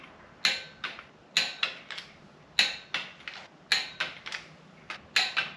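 Click-type torque wrench ratcheting as timing cover bolts are tightened to 18 foot-pounds: a sharp metallic click about once a second, each followed by a few lighter ticks.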